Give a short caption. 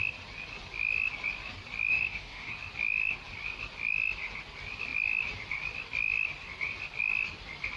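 Night-time animal calls.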